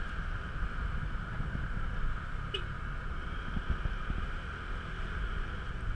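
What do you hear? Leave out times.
Wind rumbling on the microphone of a motor scooter on the move, over the scooter's engine running steadily.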